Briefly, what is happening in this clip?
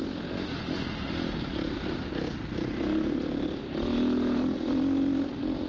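Dirt bike engine running on a tight trail, its pitch rising and falling with the throttle, dipping briefly a few times. Brief knocks come through now and then.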